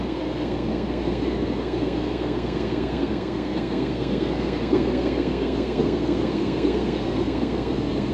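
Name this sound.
freight train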